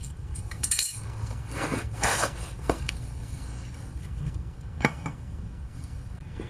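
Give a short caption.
Hands handling a washing-machine motor and metal parts on a concrete floor: irregular clinks, knocks and scraping.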